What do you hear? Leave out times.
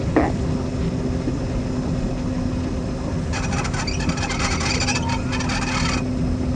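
Motorboat engine idling with a steady drone.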